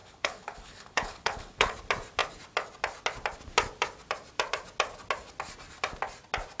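Chalk writing on a chalkboard: a quick, uneven run of short scratches and taps, several a second, as the letters are drawn.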